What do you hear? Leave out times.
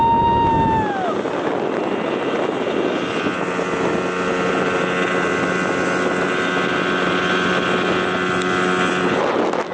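A 30 hp outboard motor running at a steady high speed on a small speedboat, with wind buffeting the microphone and water rushing.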